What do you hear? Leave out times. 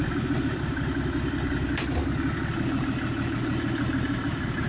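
Rock-crawler buggy's engine running steadily at low revs as it crawls up a rocky slope.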